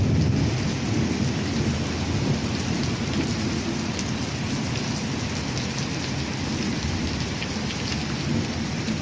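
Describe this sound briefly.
Thunder rumbling over steady rain.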